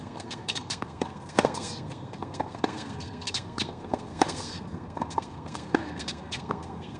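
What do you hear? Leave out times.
Tennis balls popping off rackets and bouncing on an outdoor hard court at irregular intervals during a feeding drill, with the scuff of a player's footsteps between shots.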